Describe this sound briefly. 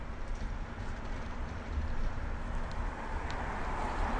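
Street traffic.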